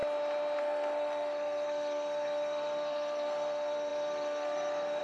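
A male football commentator's long drawn-out goal cry, "Goooool", held on one steady pitch.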